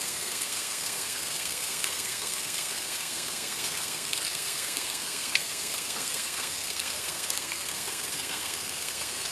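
Black beans and onion sizzling on a Blackstone flat-top griddle: a steady crackling hiss with scattered small pops.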